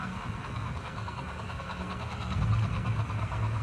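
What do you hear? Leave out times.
Model railway train running: the steady whirr of its small electric motor and gears.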